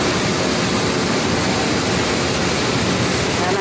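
Steady rushing noise inside a city bus's passenger cabin, the running noise of the bus itself. A woman's voice starts near the end.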